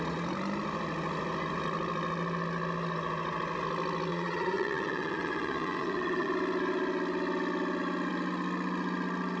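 Vintage farm tractor engines running at low revs as tractors drive slowly past one after another, a steady pitched hum whose pitch shifts about halfway through as a new tractor comes by.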